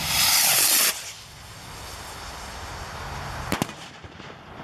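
Bright Star War Hawk consumer skyrocket launching with a loud hissing whoosh that lasts under a second and falls in pitch as it climbs away. About three and a half seconds in comes a single sharp bang as the rocket bursts overhead.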